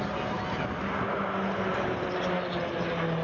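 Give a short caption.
Four Pilatus PC-9 turboprop trainers flying past in close formation, their propeller drone falling steadily in pitch as they pass overhead.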